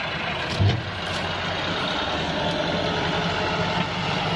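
Massey Ferguson 385 tractor's diesel engine running steadily under load, working behind a heavily loaded sugarcane trolley. A loud low thump comes about a second in.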